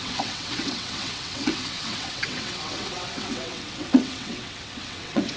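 Freshly sliced onions sizzling in hot oil in a non-stick pan over medium-high heat, just beginning to fry. A steady sizzle runs under a few soft knocks and scrapes as a spatula turns them over.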